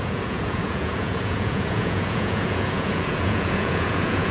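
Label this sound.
motor scooters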